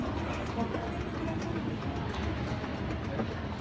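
Escalator running: a steady mechanical rumble from the moving steps and drive, with faint voices in the background.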